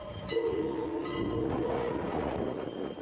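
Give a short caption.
Steam locomotive's chime whistle blowing the road-crossing signal: a long blast, a short one and a longer one as it reaches the grade crossing. After the whistle stops, the train runs past with exhaust chuffs and the clatter of its wheels on the rails.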